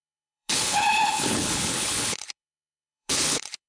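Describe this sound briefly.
Steam train heard from an open carriage window while moving: a steady hiss of steam and rushing air.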